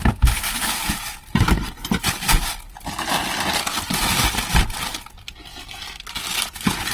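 Plastic bags and packaging crinkling as items are rummaged through in a plastic storage tote, with several short knocks of things being set down or shifted.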